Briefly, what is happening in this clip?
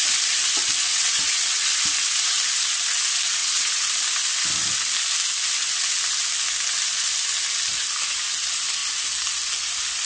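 Chopped amaranth (cheera) leaves sizzling in hot oil with mustard seeds in a wok: a steady frying hiss that is loudest as the leaves go in and slowly dies down, with a few faint knocks.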